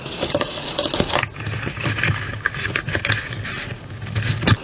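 A hard drive's metal casing slid into a snug folded cardboard sleeve: soft scraping of cardboard against metal, with several small taps and knocks as the drive and case are handled on the mat.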